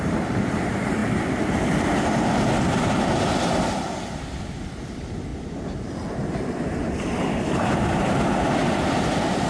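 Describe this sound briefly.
Small ocean waves breaking close by and washing up over the sand, the surf swelling and fading several times as each wave comes in and draws back.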